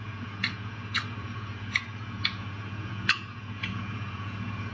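Six or so small crisp clicks, spread unevenly, as the juicy flesh of a red pomelo segment is torn and pulled apart by hand, over a low steady hum.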